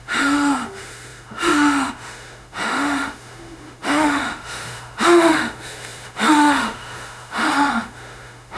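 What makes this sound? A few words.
human voice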